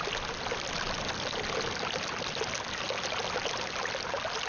建農里, Taitung City - Streams
sound of the Streams
Zoom H6